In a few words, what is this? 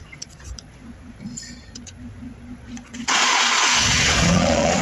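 car engine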